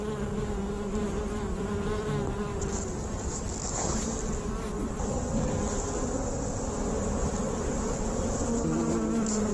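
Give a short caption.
Honeybees flying around a hive entrance: a faint buzzing of several bees whose pitches waver and overlap.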